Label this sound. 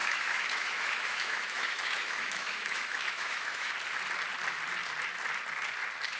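audience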